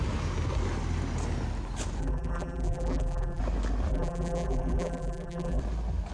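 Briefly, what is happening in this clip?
Ford F-150 pickup engine running with a steady low rumble as the truck drives slowly over gravel, with scattered crunches from the tyres and wind on the microphone.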